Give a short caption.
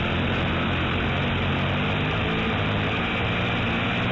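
Dirt modified race car's V8 engine, heard very loud from inside the cockpit, running hard at racing speed.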